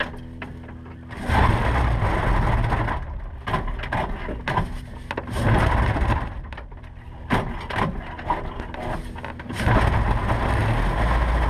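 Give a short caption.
Light aircraft's piston engine being started: after a few clicks and knocks, it coughs and fires in uneven fits.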